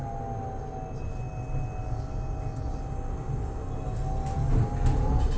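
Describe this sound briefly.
Prague tram running along the track, heard from inside at the front.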